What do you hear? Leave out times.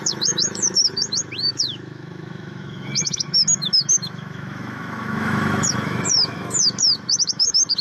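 Pleci buxtomi white-eye singing.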